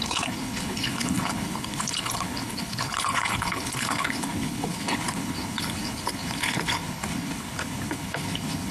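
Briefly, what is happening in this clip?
White wine poured from a spouted pouch over ice cubes in a glass, splashing and filling it, with scattered sharp clicks throughout.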